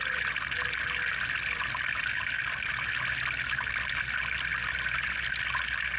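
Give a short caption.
Smart Solar Elvedon Fairy Rainfall solar fountain: thin streams of water fall from the arch into the basin, with a steady, unbroken trickling splash.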